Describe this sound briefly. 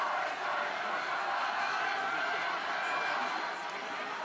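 Crowd of spectators in a stadium grandstand shouting and cheering, many voices overlapping at a steady level.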